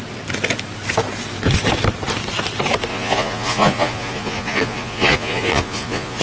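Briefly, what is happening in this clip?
Paper cards being handled and shuffled on a table.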